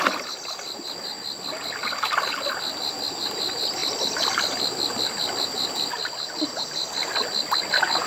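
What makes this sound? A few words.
water splashing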